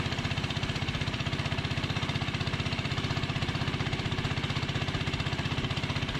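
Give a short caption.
Small engine running steadily at a constant speed with a rapid, even beat.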